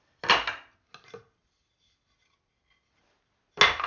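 Milled white oak boards knocked together as they are lifted and set down on a pile: a sharp wooden clack about half a second in, two light taps a moment later, and another loud clack near the end.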